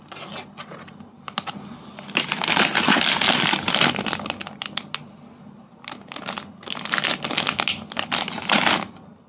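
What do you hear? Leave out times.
Plastic and foil snack packets crinkling as they are handled, in several bouts.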